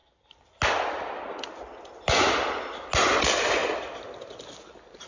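Four shotgun shots, the last two fired in quick succession, each followed by a long echo dying away.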